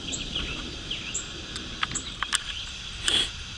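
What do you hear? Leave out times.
Outdoor background of repeated short, high chirping.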